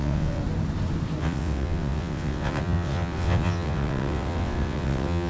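Steady low outdoor rumble, with a few light clicks and knocks about halfway through.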